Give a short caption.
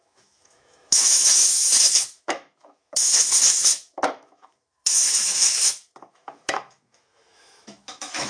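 Metal clicks and clinks as the jaws are wound out of a three-jaw lathe chuck with its chuck key.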